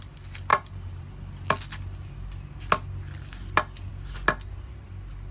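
A dog biting and tearing at a coconut's fibrous husk: six sharp snapping cracks at uneven spacing, roughly one a second.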